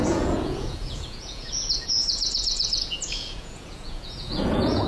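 Birds chirping over a low rushing ambient wash, with one quick run of repeated high chirps about two seconds in. The wash swells near the start and again near the end.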